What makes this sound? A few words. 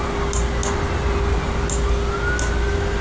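siren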